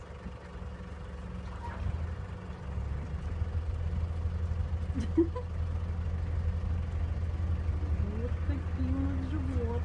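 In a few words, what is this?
car engine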